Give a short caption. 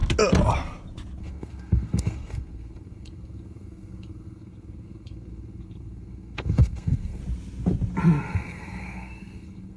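A few scattered clicks.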